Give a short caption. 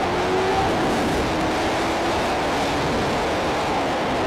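Wind rushing over a helmet-mounted camera as a sport motorcycle rides along.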